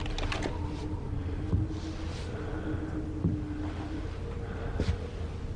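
Three heavy thumps about a second and a half apart over a low steady hum.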